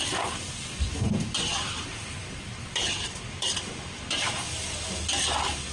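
A metal spatula scrapes and tosses food in a stainless steel wok, over a steady sizzle, with about seven sharp scrapes at irregular intervals. The scraping works loose the browned crust stuck to the bottom of the wok.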